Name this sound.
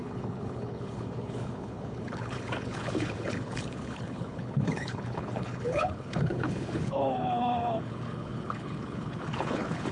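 fish splashing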